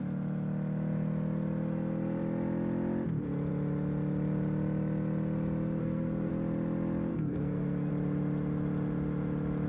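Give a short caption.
Honda VFR800F's V4 engine through an SC-Project aftermarket exhaust, running under way on the open road. Its note rises and falls with the throttle, with several sudden shifts in pitch.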